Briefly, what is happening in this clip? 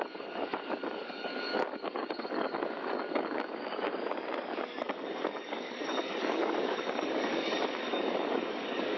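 EMD GT22 diesel-electric locomotive passing close by with a train of empty hopper wagons.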